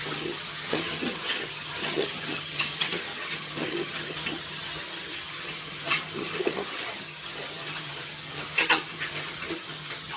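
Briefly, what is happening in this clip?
Food frying in a pan and being stirred, with the utensil scraping and clinking against the pan and a few sharp clinks.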